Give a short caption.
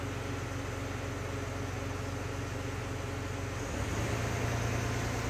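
River ferry's engine running with a steady low drone.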